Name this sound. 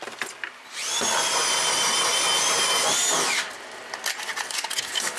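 power tool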